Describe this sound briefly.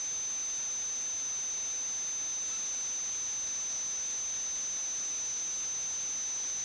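Steady high-pitched whine over a faint hiss, with no other sound: electrical noise in a sewer inspection camera's recording.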